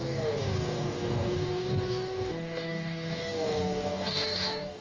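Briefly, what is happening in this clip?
A pressure washer runs while its water jet hisses against a metal motorcycle frame.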